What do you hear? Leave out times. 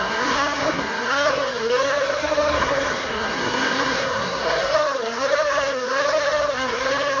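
Multirotor drone's electric motors and propellers whining.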